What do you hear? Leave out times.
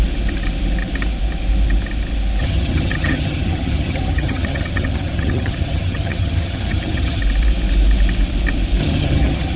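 Steady low rumble of wind buffeting the microphone, gusting up and down throughout.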